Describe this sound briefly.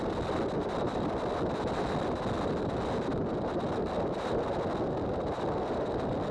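Freefall airflow roaring over a helmet-mounted camera's microphone in a steady rush of wind noise.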